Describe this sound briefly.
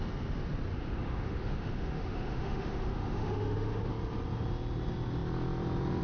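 Kawasaki Ninja 400's parallel-twin engine running as the motorcycle rides along, with wind rushing over the microphone.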